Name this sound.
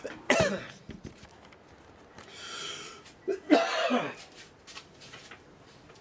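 cough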